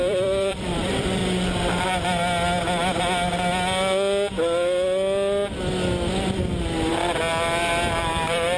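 Honda CR125 single-cylinder two-stroke engine of a shifter kart under hard acceleration. Its revs climb steadily, drop sharply about halfway and climb again, ease off and waver for a moment, then climb once more near the end.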